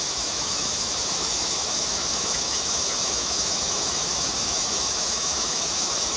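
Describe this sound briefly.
Steady cicada chorus: an even, high-pitched hiss that holds without a break.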